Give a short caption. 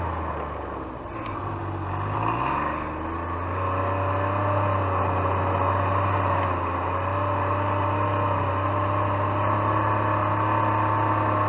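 Snowmobile engine running steadily while towing a trail groomer drag over snow.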